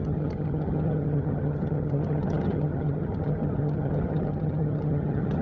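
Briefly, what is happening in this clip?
Inside a moving car's cabin: a steady low rumble of the car driving in city traffic, with a few faint clicks.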